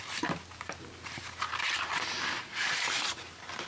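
Paper and card stock rustling and sliding as a handmade kraft-paper envelope with a card inside is handled, in two short bursts around the middle, with a few light taps.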